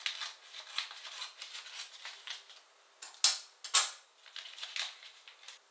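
Kitchen scissors snipping open a plastic food packet, with crinkling of the plastic. There are two loud, sharp crackles a little past halfway, then softer rustling of the opened packet.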